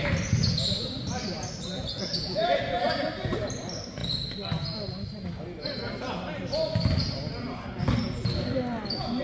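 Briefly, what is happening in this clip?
Basketball being dribbled on a hardwood gym floor, with scattered bounces, short high squeaks and indistinct voices echoing in a large gym.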